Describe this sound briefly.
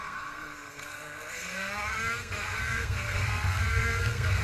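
Kart engine at racing speed, pitch rising as it revs up along the straights and falling away as it lifts off for the bends, several times over.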